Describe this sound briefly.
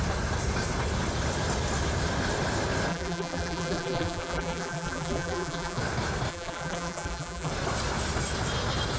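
Freight train of open wagons rolling past close by: a steady rumble of steel wheels on rail.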